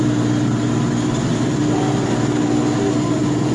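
An engine running steadily at one even speed, with a constant low hum.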